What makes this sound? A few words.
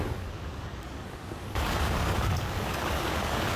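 rain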